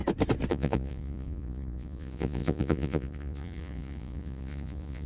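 Close-up eating noises, crunching and clicking in two short flurries, over a steady low hum inside a car.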